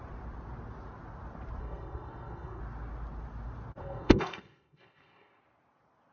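A single .50 BMG rifle shot about four seconds in: one very loud, sharp blast.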